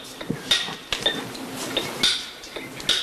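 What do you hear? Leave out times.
Hammer blows on a metal chisel dressing stone slabs.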